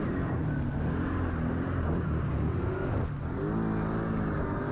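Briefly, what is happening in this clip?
Kawasaki KVF 750 Brute Force ATV's V-twin engine running under load while riding through mud and puddles.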